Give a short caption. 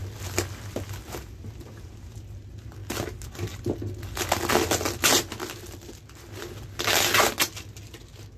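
Clear polythene bags and cling-film wrapping crinkling and rustling as the food packages are handled, in several separate loud bursts.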